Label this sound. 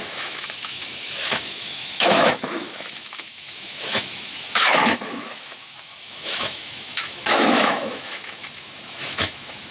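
scraping tool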